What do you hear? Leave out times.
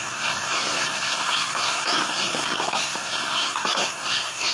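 Small birds chirping in quick falling notes over a steady high insect drone.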